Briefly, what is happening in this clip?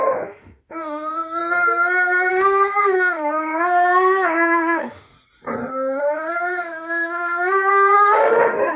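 Dog howling: three long, drawn-out howls that waver up and down in pitch.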